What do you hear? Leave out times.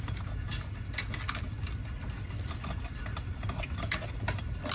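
A wire hanger scraping and clicking inside the metal spout of an outdoor hose bib as it is pushed in to dislodge debris stuck in the valve, with scattered light clicks over a steady low rumble.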